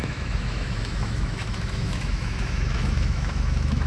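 Low, steady engine and road rumble of a slowly driving vehicle, with a low hum that grows a little stronger near the end.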